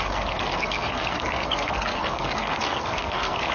Esher, UK - Black Pond
Recording using Zoom 5, Rode NTG2 - microphone facing the ground